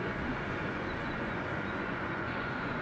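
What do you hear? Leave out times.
Steady din of a busy exhibition hall: crowd chatter mixed with the whine of the electric motors and hydraulic pumps of radio-controlled model trucks and excavators.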